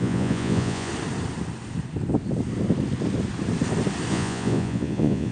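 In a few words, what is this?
ocean waves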